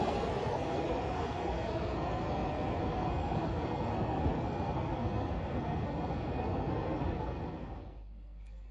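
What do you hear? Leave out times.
Freight train of empty container flatcars running past in a rail tunnel: a loud, dense rumble and clatter of wheels on rail that slowly fades.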